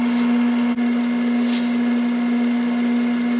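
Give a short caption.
Metal lathe running at steady speed with a wheel spinning in its chuck: a constant motor hum over a light hiss.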